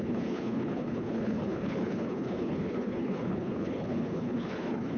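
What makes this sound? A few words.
freight train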